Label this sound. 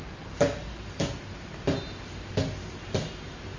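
knocking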